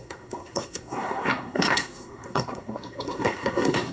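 Power plugs and cables being handled: a mains plug pushed into its socket and a yellow XT60 battery connector pushed together near the end, giving a string of sharp plastic clicks and knocks over rustling cords.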